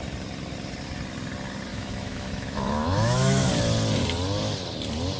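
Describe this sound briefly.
An engine running steadily.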